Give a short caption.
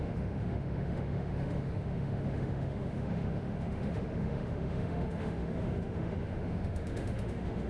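A Scania K280UB bus under way, its 9.3-litre five-cylinder Scania DC9 diesel running steadily over road noise.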